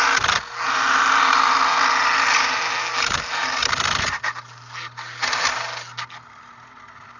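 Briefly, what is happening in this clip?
LEGO table saw driven by a half-horsepower motor, running steadily while its blade scrapes through a thick sheet of plastic folder.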